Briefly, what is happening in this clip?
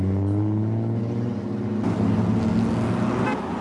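Car engines as cars pull out one after another.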